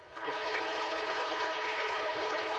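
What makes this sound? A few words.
train horn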